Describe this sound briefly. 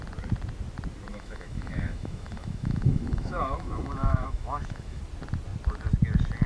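Indistinct, mumbled speech in short snatches, over low rumbles and bumps of a handheld phone microphone being moved about.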